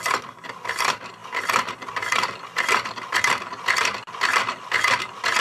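Plastic Geneva-drive model with a linkage arm, pin and locking slide, spun quickly by hand: its plastic parts rattle and scrape in a steady rhythm of about two strokes a second as the slotted wheel is stepped round.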